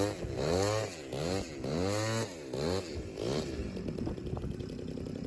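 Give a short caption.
Large-scale RC aerobatic plane's engine idling on the ground with its propeller turning.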